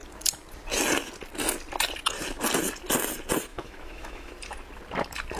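Slurping and chewing of hot and sour sweet-potato glass noodles: a run of several slurps from about a half to three and a half seconds in, with short wet mouth clicks of chewing before and after.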